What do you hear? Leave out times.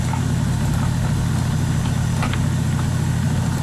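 Steady low electrical hum under the recording, with a few faint clicks.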